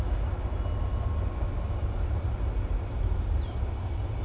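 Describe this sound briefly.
Freight train passing, a diesel locomotive pulling a long string of intermodal container wagons, with a steady low rumble and the noise of the wagons rolling by. A few short high chirps sound over it.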